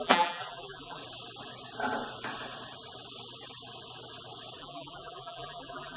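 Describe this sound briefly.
Sewer inspection camera's push cable being fed by hand into a drain line.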